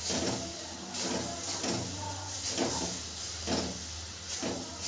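Jaggery syrup hissing as it cooks in a metal kadhai, with a spatula scraping around the pan in short strokes about once a second.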